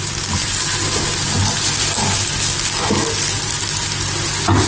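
Flour-coated potato and mince patties shallow-frying in a little oil in a pan: a steady sizzle, with a few light knocks, the loudest near the end.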